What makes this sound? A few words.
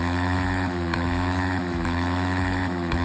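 scooter engine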